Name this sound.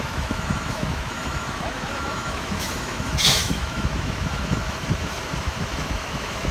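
reversing alarm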